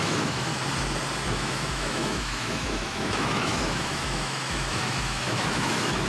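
Motor vehicle engine running steadily on a steep descent, with three short, loud bursts of hissing noise: one at the start, one midway and one near the end.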